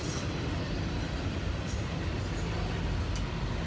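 Double-stack intermodal freight train rolling past at close range: a steady rumble and clatter of the well cars' wheels on the rails.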